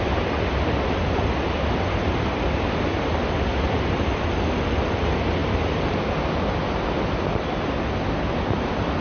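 Steady, even rushing noise with no breaks or rhythm.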